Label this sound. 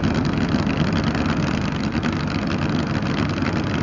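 motorcycle engine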